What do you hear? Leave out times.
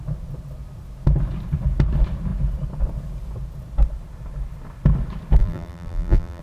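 Distant aerial fireworks shells bursting.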